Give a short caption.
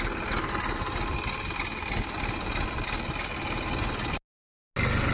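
Engine of farm machinery running steadily at the groundnut harvest.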